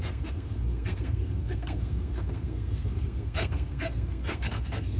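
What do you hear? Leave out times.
Ink pen scratching across sketchbook paper in many quick, short hatching strokes at irregular spacing, over a faint steady low hum.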